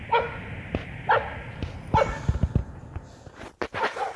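A dog barking in short single barks, about once a second, three times and then once more near the end.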